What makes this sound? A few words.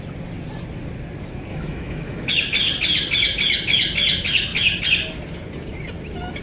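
parakeet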